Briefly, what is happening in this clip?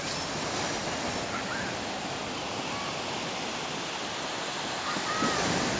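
Sea surf breaking and washing up a sandy beach.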